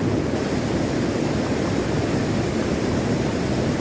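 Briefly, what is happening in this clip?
Shallow stream flowing over rocks and gravel, a steady rushing of water.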